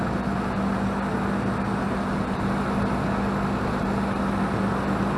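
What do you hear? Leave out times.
Two-seat Spitfire's V12 piston engine and airflow heard from inside the cockpit in flight: a loud, steady drone with a strong low hum.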